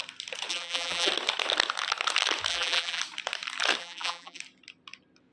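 Plastic snack packet crinkling as it is handled. The crinkle dies away about three and a half seconds in, followed by a few faint clicks.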